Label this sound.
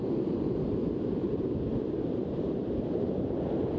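wind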